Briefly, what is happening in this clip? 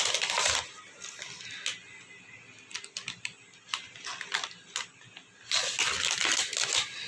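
Crinkly plastic wrapper of a sweets packet rustling and tearing as the packet is opened and the plastic tray inside is handled.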